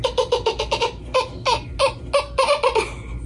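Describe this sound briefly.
High-pitched giggling laughter.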